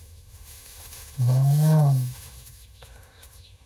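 A single low, drawn-out vocal call about one and a half seconds in, lasting under a second, rising then falling in pitch.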